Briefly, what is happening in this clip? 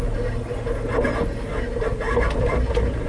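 Off-road vehicle driving up a rocky dirt trail: the engine runs steadily over a heavy low rumble, with scattered knocks and rattles from the rough ground.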